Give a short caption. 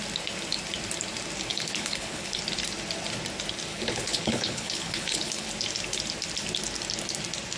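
Breaded chicken nuggets shallow-frying in hot oil in a pan, sizzling steadily with many small crackles.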